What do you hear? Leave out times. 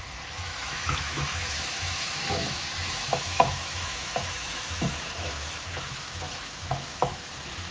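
Cubed raw chicken breast hitting hot oil in a non-stick frying pan.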